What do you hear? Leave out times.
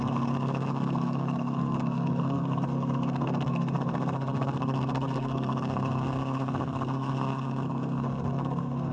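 Motorcycle engine running steadily at cruising speed, heard from the moving bike with wind rushing over the microphone.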